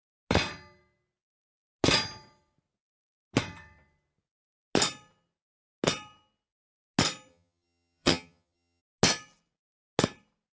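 Metal gate clanging under someone jumping on it: about ten separate impacts, each ringing briefly before dying away, coming a little faster toward the end.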